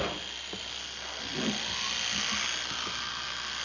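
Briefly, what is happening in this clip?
Electric toothbrush buzzing steadily with a high hum while brushing teeth.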